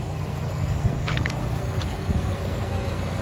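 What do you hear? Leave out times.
John Deere 310K backhoe loader's diesel engine idling steadily.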